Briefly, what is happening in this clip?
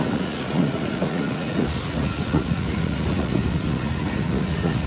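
Steam-hauled heritage railway coaches running along the line, heard from on board, with a steady rumble and the clickety-clack of the wheels over the rail joints.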